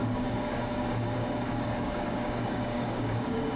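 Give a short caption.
Hobart V-1401 140-quart commercial floor mixer running with a steady motor and gearbox hum.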